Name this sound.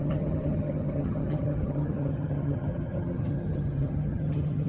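train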